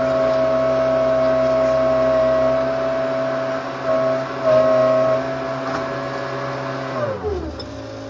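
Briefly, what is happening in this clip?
Case 580C backhoe engine running at steady working throttle while the boom is worked.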